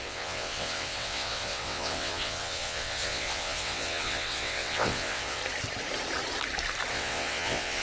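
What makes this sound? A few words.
creek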